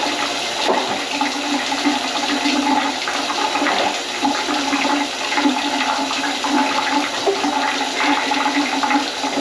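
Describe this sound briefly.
Water rushing and gurgling steadily at a plugged kitchen sink.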